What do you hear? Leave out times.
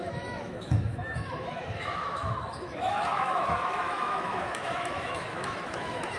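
Basketball dribbling on a hardwood gym floor, with irregular thumps through the play, under steady crowd chatter and shouting in a large gym.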